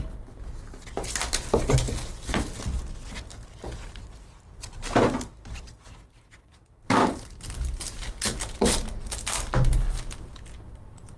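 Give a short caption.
Plastic trading-card pack wrappers being torn open and crumpled by hand: irregular crinkling rustles.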